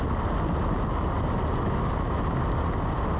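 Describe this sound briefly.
Cessna 172's piston engine and propeller running steadily in flight, a constant low drone with an even rush of noise over it.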